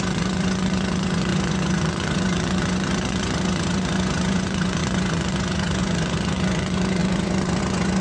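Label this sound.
drilling rig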